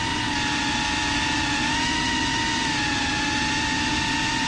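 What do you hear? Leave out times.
FPV quadcopter's motors and propellers giving a steady high whine, the pitch rising and dipping a little with the throttle, recorded by the camera on board the drone.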